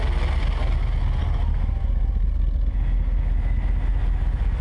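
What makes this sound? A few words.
car engine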